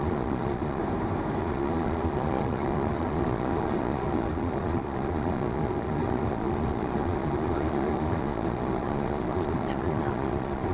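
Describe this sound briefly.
Steady cabin noise of an airliner taxiing on the ground: the low rumble of its jet engines at idle with a steady hum, heard from inside the cabin.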